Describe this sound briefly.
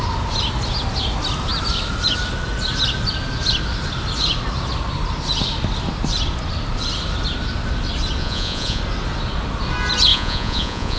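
Small birds chirping in quick, high calls throughout.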